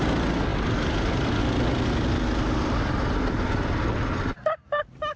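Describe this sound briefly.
A go-kart being driven, heard from a camera mounted on the kart.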